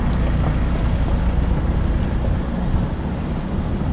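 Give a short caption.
Road traffic in a city street: a steady rumble.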